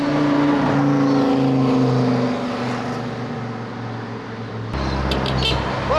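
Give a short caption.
Cars accelerating past on a city street, their engines revving with pitch climbing, dropping at a gear change and climbing again.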